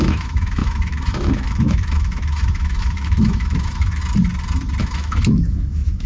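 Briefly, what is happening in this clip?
Low rumble and scattered light knocks aboard a small fishing boat drifting on the sea.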